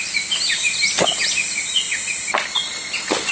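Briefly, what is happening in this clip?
A hand hoe chopping into wet soil, a run of sharp strikes that thin out later, over a steady high drone of insects.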